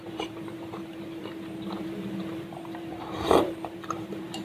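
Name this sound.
person eating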